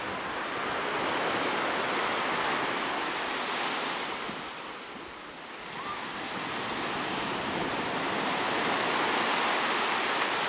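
Sea waves washing onto the beach as a steady rush that swells, eases off about four and a half seconds in, then builds again.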